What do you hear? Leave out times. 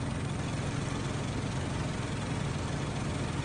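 The small engine of a wooden river sampan running steadily while the boat is under way.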